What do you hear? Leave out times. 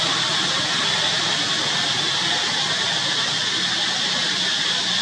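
A steady, unbroken high-pitched hiss, even throughout, with no calls or cries standing out.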